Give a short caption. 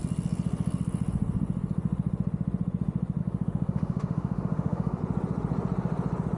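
Vespa GTV 300 scooter's single-cylinder engine running steadily while riding.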